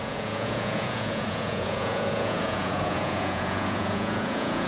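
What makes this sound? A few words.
SUV engine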